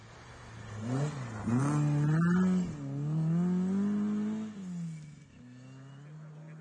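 Classic Ford Escort Mk1 rally car accelerating hard past, its engine revving up, dropping briefly with a gear change about two and a half seconds in and climbing again. The note then falls and fades into a steadier, quieter drone as the car drives off.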